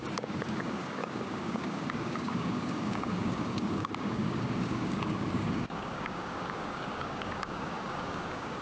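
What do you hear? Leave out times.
Steady rain falling on a flooded street, a constant hiss with scattered sharp drop ticks.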